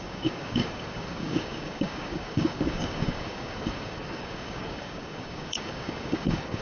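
Handling noise of a rifle and its night-vision scope being shifted on shooting sticks: a run of small soft knocks and rubs, then two sharp clicks near the end, the loudest sounds.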